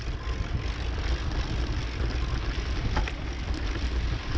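Wind buffeting a moving GoPro's microphone as a mountain bike rolls over a dirt trail: a steady low rumble with tyre noise from the gravelly dirt and a faint tick or rattle about three seconds in.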